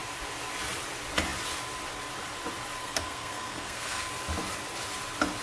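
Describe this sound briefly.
Raw chicken pieces in curry powder sizzling in a stainless steel pan, seared while being stirred and turned with a spatula. The spatula knocks and scrapes against the pan now and then.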